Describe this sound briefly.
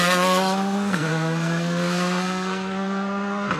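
Rally car engines revving hard.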